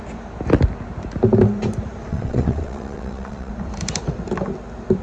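Bubba Blade steel pliers clicking and knocking against a plastic drum bung cap as they are fitted into its cross slot to tighten the cap down, a few scattered, irregular clicks.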